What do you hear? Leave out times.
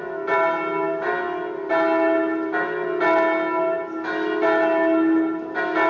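Church bells ringing for a funeral.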